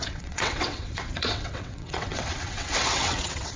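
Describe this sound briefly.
A spray-bottle box and its packaging being handled.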